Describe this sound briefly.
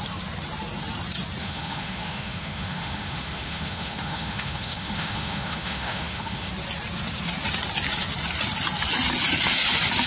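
Dry leaf litter rustling and crackling as monkeys move about on it, over a steady low rumble, with a few faint short high chirps.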